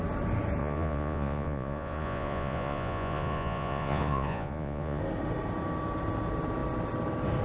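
Assembly-plant machinery noise: a steady mechanical hum with a few held tones, and a brief, louder sweeping sound about three and a half seconds in.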